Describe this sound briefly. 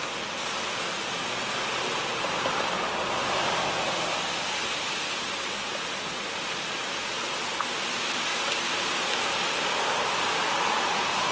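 Heavy rain falling steadily in gusty wind, the rush swelling and easing a couple of times, with a few sharp ticks of drops striking nearby.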